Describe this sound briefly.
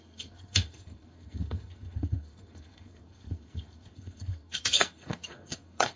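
Irregular metallic clicks, clinks and scrapes from a folding hex key set working the bolts of a finned air compressor head, with occasional knocks as the head and pulley are handled on the bench.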